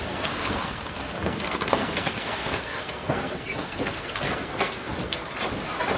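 Wind and water noise: a steady rushing with frequent small crackles.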